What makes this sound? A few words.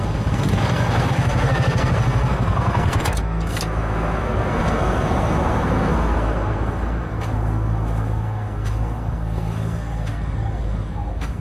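motorcycle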